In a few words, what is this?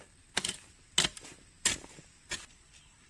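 hand tool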